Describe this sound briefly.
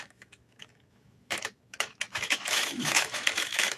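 Small metal heart pieces clicking and rattling against a plastic tray as they are handled and pressed flat, with light rustling.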